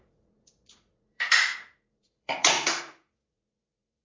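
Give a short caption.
A glass ketchup bottle being shaken and smacked to get ketchup out.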